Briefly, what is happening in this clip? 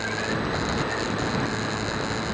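Bixler 2 RC plane's electric motor and 7x6 propeller running steadily in cruise, heard from an onboard camera as an even hum mixed with rushing air over the microphone.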